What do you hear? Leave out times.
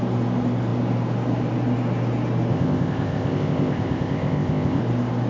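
Steady low background hum with an even hiss over it, unchanging throughout.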